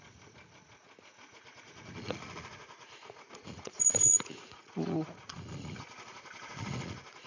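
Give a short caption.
Royal Enfield 350 motorcycle picking its way over a rocky off-road trail: low, uneven engine pulses come and go as it climbs, with knocks and rattles over the rocks.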